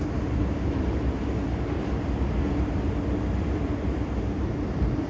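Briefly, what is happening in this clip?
MTR M-Train car running steadily, heard from inside the car: a continuous rumble of wheels on rails with a steady hum under it.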